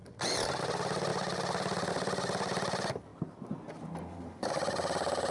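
Cordless oil impulse driver running in two bursts of about two and a half seconds each, with a short pause between. It has a fast, even pulsing note as it drives set screws into aluminum snow-bar clamps on the ribs of a standing-seam steel roof. The screws are only being snugged up lightly, at about 13 foot-pounds, rather than driven hard.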